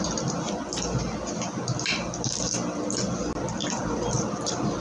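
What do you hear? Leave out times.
Shell of a cooked butter garlic shrimp being cracked and peeled apart by hand: irregular sharp clicks and crackles, some clustered in quick runs, with wet chewing between them.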